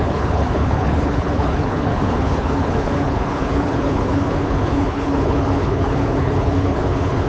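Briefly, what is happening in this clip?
Montreal Metro rubber-tyred train running at speed through a tunnel.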